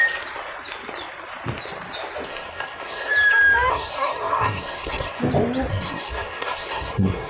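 A yellow-crested cockatoo whistling and making speech-like talking sounds. A short whistle comes right at the start and another about three seconds in, followed by wavering, voice-like calls, with small birds chirping faintly throughout.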